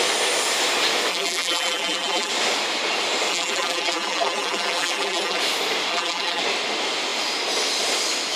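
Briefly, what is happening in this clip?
A 22-car container freight train's wagons rolling past: steady noise of steel wheels on rails, with a few brief high wheel squeals and occasional clicks.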